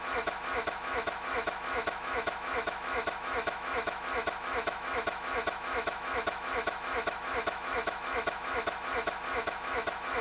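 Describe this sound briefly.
Toyota 86 engine cranking on its starter motor without catching, an even repeating churn that goes on unchanged: the engine is failing to start.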